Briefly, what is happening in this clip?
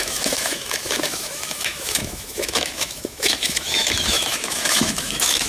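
Kittens playing among crumpled kraft paper, cardboard and plastic weight plates.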